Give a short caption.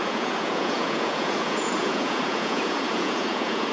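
Steady, even rushing background noise that does not change, with no hawk calls.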